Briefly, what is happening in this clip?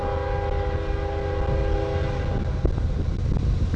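CSX freight train's lead diesel locomotive approaching with a steady low engine rumble that grows louder, while its air horn sounds the grade-crossing signal: two long blasts, a short one, and a final long one still sounding as the locomotive reaches the camera.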